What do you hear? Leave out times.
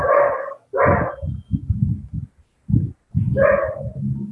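A dog barking: a quick run of about five barks.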